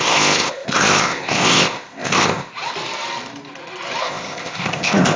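Toy race car pushed back and forth over a plastic slide, its plastic wheels rattling in four short strokes. A couple of sharp knocks come near the end.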